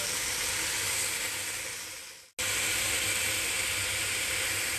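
Chicken wings and potato chunks sizzling in hot oil in a nonstick pot: a steady frying hiss. It fades out and cuts off about two and a half seconds in, then starts again at full level.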